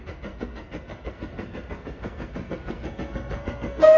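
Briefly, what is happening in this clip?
Narrow-gauge steam locomotive No.11 'Maitland', a Beyer Peacock 2-4-0 tank engine, chuffing steadily as it hauls its train.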